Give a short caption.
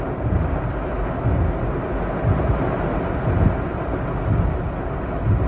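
Torrential rain beating steadily on a car's roof and windshield, heard from inside the car, with a low uneven rumble swelling and fading underneath.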